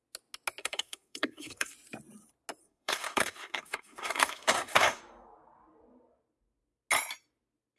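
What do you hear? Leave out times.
Kitchen dishes and utensils being handled: irregular sharp clinks, taps and clatters.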